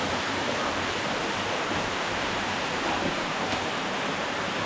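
Steady rushing of flowing stream water, an even noise that holds at one level.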